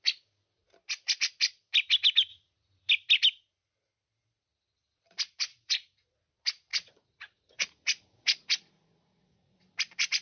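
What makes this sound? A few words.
bulbul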